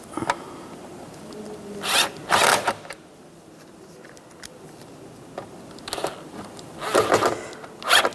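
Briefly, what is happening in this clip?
A bit driver runs the screws of the glove box latch down tight in short bursts.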